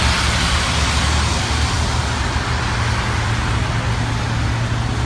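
1967 Cadillac Fleetwood 75's 429 V8 idling with a steady low hum.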